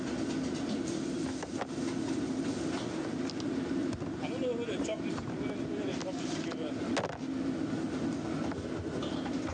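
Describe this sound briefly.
Steady, loud roar of a commercial gas wok range and its kitchen extraction, with a few sharp metal clanks from the wok and ladle.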